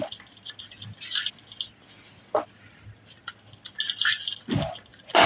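Coloured pencil scratching on a colouring-book page in short strokes, with faint small clinks and taps. Near the end comes one sharper knock, the loudest sound.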